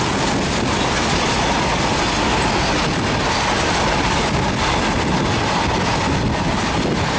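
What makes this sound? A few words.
freight train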